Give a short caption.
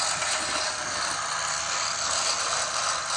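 Light clicks and knocks of metal engine parts being handled.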